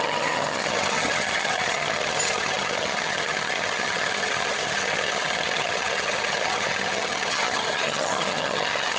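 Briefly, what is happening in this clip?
Forklift engines running and revving as the machines move around handling round straw bales, with a reversing alarm beeping at times.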